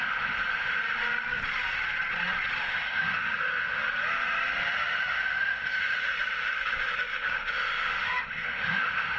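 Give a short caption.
Brushless electric motor and drivetrain of an Arrma Kraton V3 RC truck on 6S power, heard from a camera mounted on the truck.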